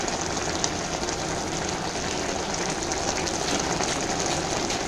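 Spinach saag sizzling steadily in a steel kadai as the water it has released cooks off, with faint crackling.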